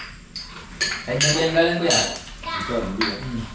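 Spoons and forks clinking and scraping against dinner plates during a meal, a string of separate sharp clinks. A voice speaks briefly in the middle.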